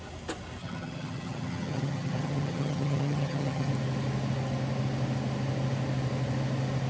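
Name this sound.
frying meat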